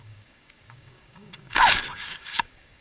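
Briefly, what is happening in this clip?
A fishing rig knocking underwater, heard through the camera housing.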